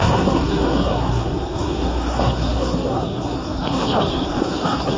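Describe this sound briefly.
Several small birds chirping, with many short, quickly falling calls scattered throughout, over a faint rustle of plants being brushed through.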